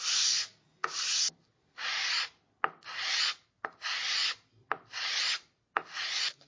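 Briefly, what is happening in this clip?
A small wooden marking-gauge part is rubbed by hand, face-down on a sheet of sandpaper laid flat, sanding its face.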